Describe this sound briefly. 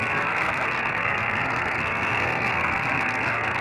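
Steady shortwave static: even hiss and crackle from an AM receiver tuned to 15476 kHz, cut off sharply at the top by the narrow AM filter. No programme is readable through it; the station's signal is too weak, near S3.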